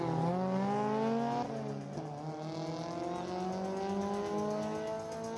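Toyota MR2 and Nissan Juke accelerating hard from a drag-race start. The engine revs climb, drop at a gear change about one and a half seconds in, then climb again as the cars pull away.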